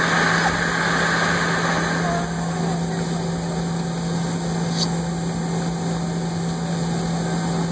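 Jet airliner cabin noise while taxiing, heard inside the cabin: a steady engine drone with a strong low hum over a rushing hiss. The higher part of the hiss eases off about two and a half seconds in.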